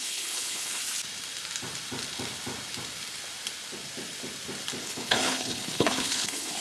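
Diced eggplant sizzling in hot oil in a wok while a wooden spatula stirs and scrapes it. The sizzle is loudest in the first second, and a couple of sharp knocks come about five and six seconds in.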